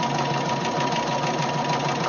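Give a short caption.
Bernina 440 QE domestic sewing machine stitching fast and steadily during free-motion ruler quilting.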